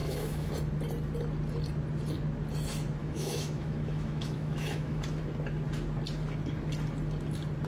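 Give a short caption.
Scattered clicks and clinks of chopsticks on a plate and a metal bowl as braised fish is picked apart and eaten, over a steady low hum.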